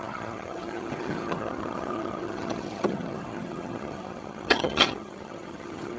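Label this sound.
boat machinery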